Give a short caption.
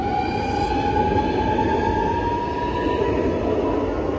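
Øresundståg electric multiple unit accelerating past on the rails.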